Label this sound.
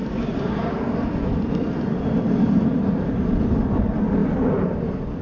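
jet aircraft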